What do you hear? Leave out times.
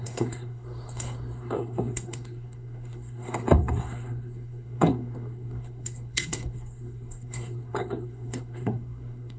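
Irregular light clicks and brief rustles of a weaving hook being worked over and under cotton loops on a metal potholder loom. A faint steady low hum runs underneath.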